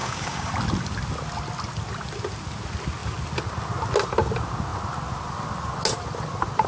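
Fishing line being wound onto a plastic bottle held close to a plastic bucket, with light plastic knocks: two sharp clicks about three and a half and five and a half seconds in and a couple of fainter ones. A steady low rumble runs underneath.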